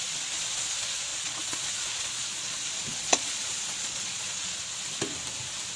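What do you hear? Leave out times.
Eggplant chunks sizzling in hot oil in a wok, with a steady hiss. A steel wok spatula clinks and scrapes against the wok now and then as the pieces are stirred.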